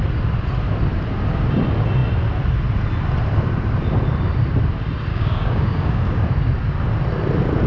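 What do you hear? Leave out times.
Dense street traffic of motorbikes and cars, heard from among them on the road: a steady rumble of engines and tyres.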